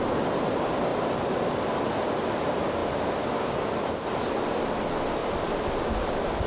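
Forest ambience: a steady rustling hiss of wind in the trees, with small birds chirping high and thin throughout. The loudest chirp comes about four seconds in and a short twitter follows about a second later.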